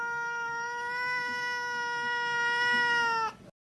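A domestic cat holding one long, steady yowl that dips slightly in pitch and stops about three and a half seconds in.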